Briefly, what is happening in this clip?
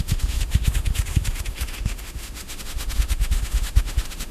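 ASMR hand sounds: hands rubbing together and fluttering close around a foam-covered microphone. A dense, deep, close-up rustle of skin on skin, rising and falling in waves.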